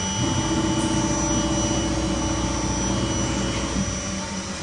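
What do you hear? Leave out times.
Steady hum and whine of machine-shop equipment.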